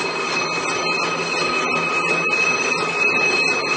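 Double-strand barbed wire machine (model CS-A) running at speed: a steady high metallic whine over a fast, even clatter from its spinning twisting drum and barb-wrapping mechanism.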